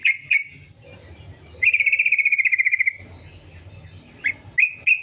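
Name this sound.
bulbul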